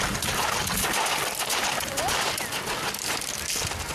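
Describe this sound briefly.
Horse cantering on a sand arena, its hoofbeats thudding, with background voices.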